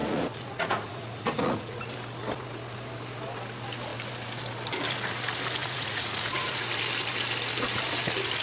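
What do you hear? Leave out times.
Flour-coated chicken pieces deep-frying in hot oil in a wire fryer basket.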